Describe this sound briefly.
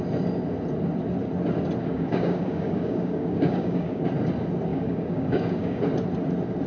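Cabin noise inside a JR East E231 series electric commuter train running at speed: a steady low rumble of the wheels on the rails, with occasional faint clicks.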